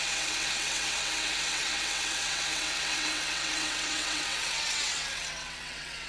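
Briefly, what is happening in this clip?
Flexible-shaft rotary carving tool running at high speed, its bit cutting and shaping the wooden carving.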